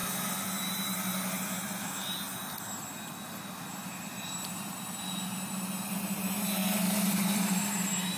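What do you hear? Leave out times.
Homemade tricopter's motors and propellers whirring as it flies.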